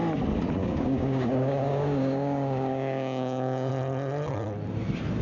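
Ford Fiesta rally car's turbocharged three-cylinder engine held at high revs on a gravel special stage, with a brief lift and pick-up right at the start. About four and a half seconds in it cuts off and gives way to the quieter engine of a second rally car further away.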